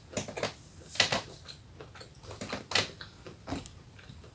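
Someone chewing a mouthful of Akbulak chalk: a string of faint, irregular crunches, the loudest about half a second in.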